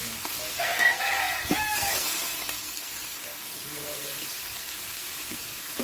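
A rooster crows once, about a second in, for about a second and a half, over the steady sizzle of a pot of chicken cooking on a wood fire.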